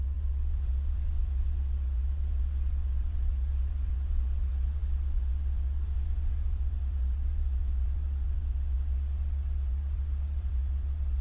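Car-audio subwoofers playing a steady 54 Hz test tone (a burp) inside a truck, pushed to about 140 dB on the meter, heard as one deep, very loud drone. It cuts off suddenly at the end.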